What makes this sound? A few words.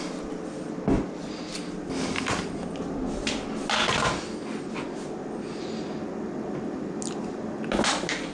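water tap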